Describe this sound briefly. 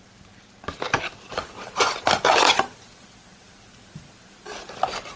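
Hands handling a folded cardboard display box and foil-wrapped Kinder Surprise chocolate eggs: bursts of cardboard scraping, foil rustling and sharp clicks as the eggs are lifted out of their compartments. The handling comes in about five spells with short pauses between them.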